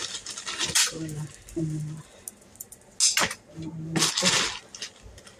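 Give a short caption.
Plastic bags and cloth rustling and crinkling in several bursts as they are rummaged through.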